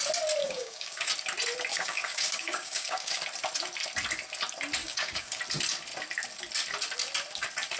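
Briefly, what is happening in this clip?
Egg frying in hot oil in a pan: steady sizzling with frequent sharp crackles and pops of spattering oil.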